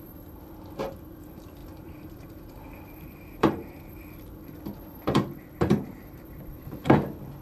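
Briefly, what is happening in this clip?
A metal spoon and tongs clink and scrape against an enamelled cast-iron casserole as chicken and vegetables are stirred and turned in a thick creamy sauce.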